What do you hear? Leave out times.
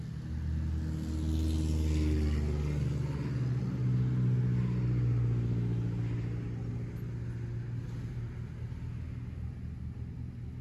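John Deere S120 riding mower's V-twin engine running steadily while mowing grass.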